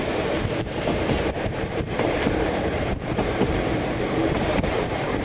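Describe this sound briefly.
Electric commuter train running on jointed track, with a steady rumble and repeated wheel clacks over the rail joints.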